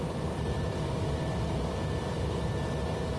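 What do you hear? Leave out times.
Steady noise inside a climbing jet airliner's cockpit: jet engines and rushing air as one even roar, with a couple of faint steady tones running through it.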